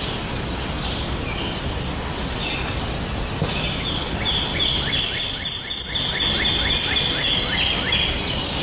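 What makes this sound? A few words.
woodland ambience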